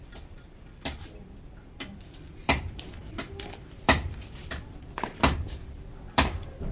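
Sharp knocks and clinks of metal dishes being handled. There are five louder strikes, spaced roughly a second and a half apart, with fainter clicks between them.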